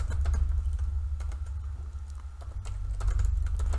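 Typing on a computer keyboard: quick runs of key clicks, thinning out briefly in the middle, over a steady low hum.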